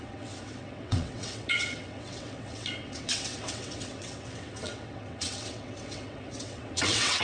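Wooden rolling pin working dough on parchment paper: faint knocks and a small clink early on, then a louder rustle of the parchment paper about 6.8 seconds in as it is lifted.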